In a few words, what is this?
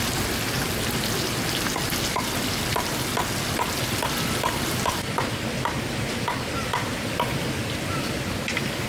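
taps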